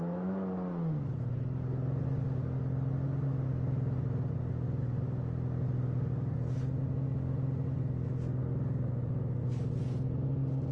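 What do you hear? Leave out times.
Sea-Doo personal watercraft engine running steadily.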